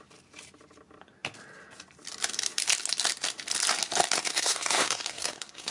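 Wrapper of a Topps Gallery baseball card pack crinkling as it is pulled open by hand, for about four seconds starting some one and a half seconds in, after a single click.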